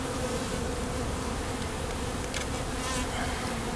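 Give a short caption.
Steady, faint hum of a honeybee colony buzzing over its open hive frames.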